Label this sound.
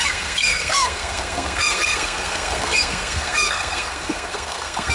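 waterbird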